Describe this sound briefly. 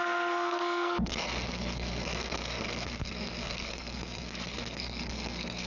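Stick-welding arc crackling and sputtering steadily as a 3/16-inch 7010 pipeliner rod runs a downhill cap pass.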